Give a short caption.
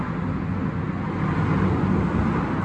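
Triumph America's 865cc parallel-twin engine idling steadily.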